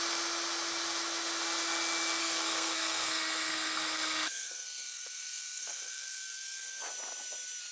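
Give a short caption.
A few knocks as the rusty steel scale beam is handled.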